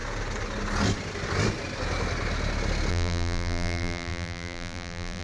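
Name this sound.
truck engine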